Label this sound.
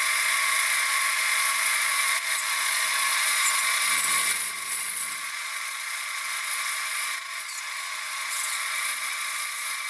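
milling machine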